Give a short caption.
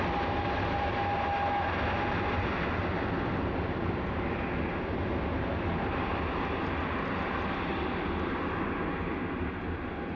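Airbus A320neo's Pratt & Whitney PW1100G geared turbofans spooling up to takeoff thrust on the takeoff roll.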